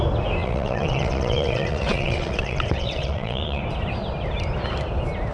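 Spring woodland ambience: songbirds chirping and trilling over a steady low background rumble, with a single sharp click about three seconds in.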